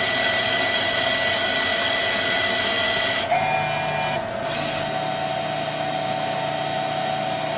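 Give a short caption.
TEAC P55 heat-transfer disc printer running through a print cycle.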